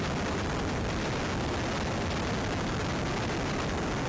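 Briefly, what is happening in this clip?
Loud, steady rush of wind buffeting the microphone and tyres rolling on tarmac, heard on board a Greenpower single-seat electric race car travelling at speed.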